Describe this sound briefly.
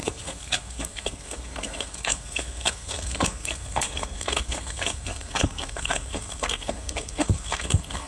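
Close-miked chewing of a mouthful of vegetable biryani rice: a dense, irregular run of small wet mouth clicks and smacks.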